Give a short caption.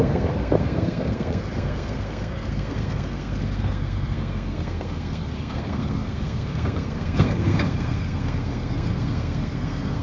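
Motor vehicle engine running steadily.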